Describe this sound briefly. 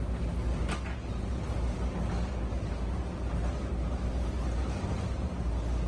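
Seattle monorail train running, heard from inside the car: a steady low rumble with a hum and a few faint clicks.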